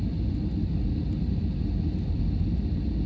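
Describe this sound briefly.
Airliner cabin noise during descent: a steady low rumble of engines and airflow heard from inside the cabin, with a thin steady high hiss above it.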